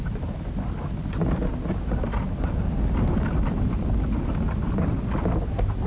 Maasvlakte, Maasvlakte Rotterdam, Niederlande - the first grass at the artificial beach
two akg 411p contact microphones in the grass on the dune.
Nederland, European Union, 17 April